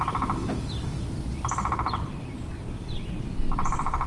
Soundscapes > Nature
Woodpecker in my backyard pecking away at a maple tree.
Birds, Nature, Backyard, Woodpecker, Environment, Peaceful, Forest